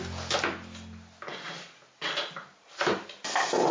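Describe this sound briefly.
Crinkle-cut knife slicing carrot on a wooden cutting board, a knock with each cut.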